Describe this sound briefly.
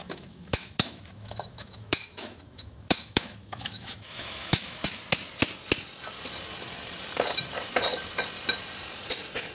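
Water spraying in a hissing jet from a leak in a buried galvanized iron pipe.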